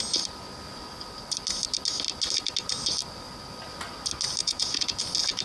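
Rose-ringed parakeet working its bill at a hole in a concrete wall vent: three bouts of rapid, sharp scratching clicks, each lasting a second or two, with short quiet gaps between them.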